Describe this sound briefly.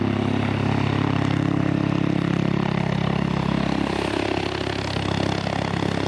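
Airbus H145 twin-turbine helicopter approaching to land.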